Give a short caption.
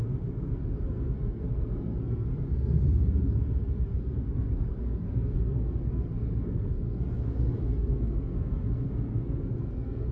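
Car driving at a steady road speed: a continuous low rumble of road and engine noise that holds even throughout.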